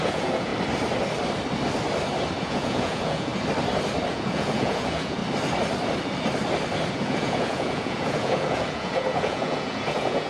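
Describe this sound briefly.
Freight train's container wagons rolling past: a steady, loud rumble and rattle of steel wheels on the rails.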